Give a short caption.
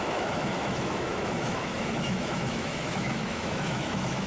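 Freight train of loaded container flat wagons rolling past, a steady, loud rumble of steel wheels on the rails that runs on without a break.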